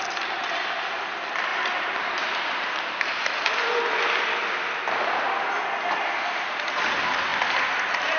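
Ice hockey rink din: a steady wash of shouting and cheering voices, with a few sharp clacks of sticks and puck.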